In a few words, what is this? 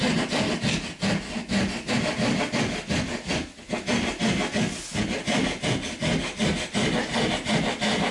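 hand saw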